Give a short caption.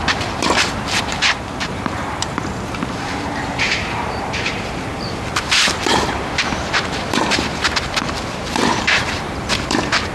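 Tennis ball being bounced and struck with a racket on serves and in a rally: a series of sharp pops and knocks.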